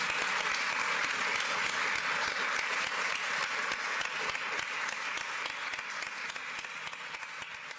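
Audience applauding: dense, steady clapping that slowly fades over the last few seconds, then stops abruptly near the end.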